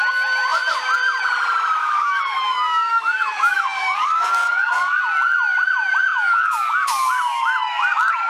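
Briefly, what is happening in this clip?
Several emergency-vehicle sirens sounding at once, overlapping: quick repeating yelp tones over slower rising-and-falling wails, with a long, slowly falling tone beneath them.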